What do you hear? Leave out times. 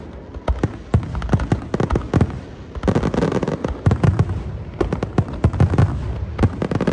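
Aerial fireworks display: a dense run of sharp cracks and pops.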